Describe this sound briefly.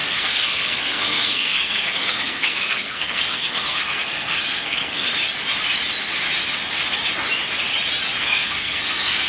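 A large flock of blackbirds calling all at once: a dense, steady chorus of many overlapping squeaks and chatter.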